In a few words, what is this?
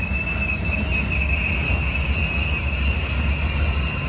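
train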